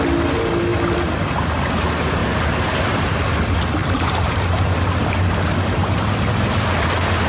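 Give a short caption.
Gentle lapping and trickling of shallow seawater washing among low rocks at the shoreline, with a steady low hum underneath.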